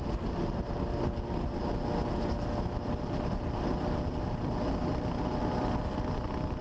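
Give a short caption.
CCM R30 supermoto's Suzuki-derived 644 cc single-cylinder engine running at a steady cruise, heard close from the bike-mounted camera, with wind rushing over the microphone.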